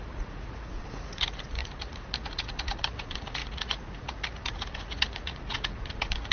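Typing on a computer keyboard: a quick, uneven run of key clicks that starts about one and a half seconds in.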